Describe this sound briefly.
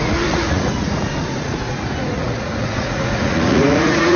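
Off-road vehicle engines running hard on a dirt trail.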